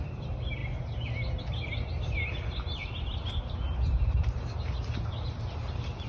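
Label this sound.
bird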